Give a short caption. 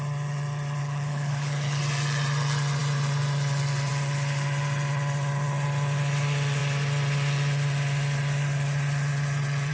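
Joyance JT10L-606QC agricultural sprayer-fogger drone flying a fogging pass.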